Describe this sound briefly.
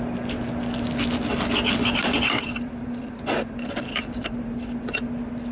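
A steel knife and fork scraping and clicking against a ceramic plate while cutting through toast topped with avocado and a fried egg, with a few sharp clinks. A steady low hum runs underneath.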